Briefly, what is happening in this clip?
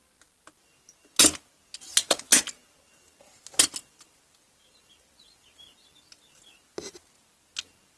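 Handling noise from soldering work on a monitor power board.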